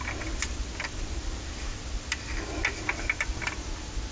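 Light, irregular clicks and taps from a 1:36 diecast Kinsmart Subaru Impreza WRC 2007 model car being handled and turned over in the fingers.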